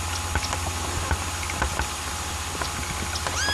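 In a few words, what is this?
animal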